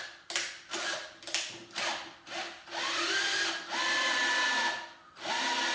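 Drill driving a Stripmeister wire stripper as a vacuum cleaner power cord is fed through to slit off its outer coating. A few short bursts come first, then the drill runs steadily for a couple of seconds, stops briefly, and runs again.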